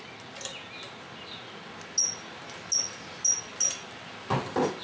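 Four short, high-pitched metallic clinks about half a second apart, then two heavier knocks near the end, the loudest sounds: starter clutch parts being handled and fitted against a motorcycle engine's crankcase.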